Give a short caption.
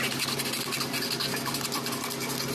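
Sheet of paper crackling and rustling as it is rolled and pressed around a tin can, with many small irregular crinkles, over a steady low hum.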